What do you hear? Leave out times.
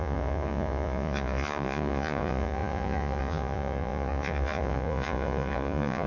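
Kobelco SK210 excavator's diesel engine running steadily under digging load.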